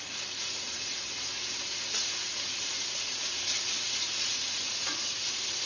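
Bacon frying in a large skillet: a steady sizzling hiss with scattered pops and crackles, the sharpest about one and a half seconds in.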